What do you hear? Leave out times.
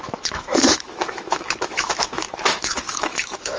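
A person eating noodles close to the microphone: repeated slurps and wet chewing with many small mouth clicks, coming in uneven bursts.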